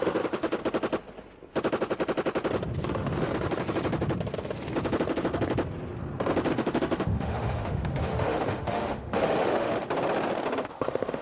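Automatic weapons firing in several long bursts of rapid shots, with short breaks between bursts.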